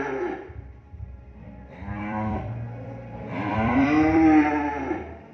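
Cattle mooing: a call trailing off at the start, a short moo about two seconds in, then a longer, louder moo from about three and a half seconds in.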